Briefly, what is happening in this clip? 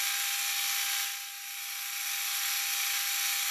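Metal lathe turning the bearing journals of a steel shaft.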